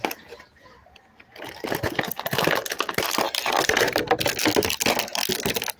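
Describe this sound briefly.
Clear plastic blister packaging crackling and crinkling as it is pulled apart by hand, in quick irregular clicks.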